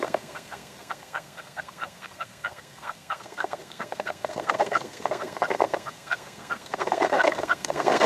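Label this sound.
partridge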